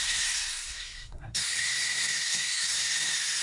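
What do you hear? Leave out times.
Corded electric drill spinning a sanding disc against weathered stump wood: a steady high motor whine with the rasp of the abrasive on the wood.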